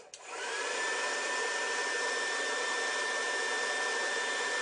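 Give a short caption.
Handheld hair dryer running with a steady whine.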